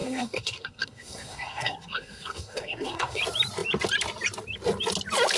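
Young grey francolins giving many short chirps and soft clucks, busier near the end, over scratchy rustling and clicks of dry soil as they scratch and dust-bathe.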